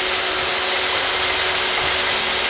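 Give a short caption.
Three iRobot Roomba robot vacuums, a 561, a 620 and an early Roomba Pro, running together: a steady whir of their motors and brushes, with a few brief knocks.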